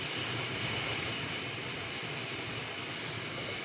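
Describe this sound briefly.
Diesel locomotive passing close by.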